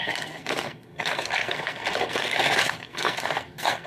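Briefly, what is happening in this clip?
Plastic packaging crinkling and crackling as fishing lures are pulled out of a cardboard subscription box, an irregular run of rustles and sharp clicks.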